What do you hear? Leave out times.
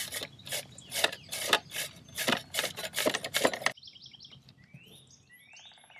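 A zucchini being grated on a metal box grater into a plastic bowl.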